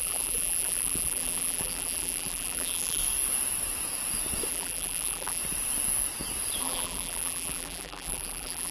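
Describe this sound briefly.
Forest ambience.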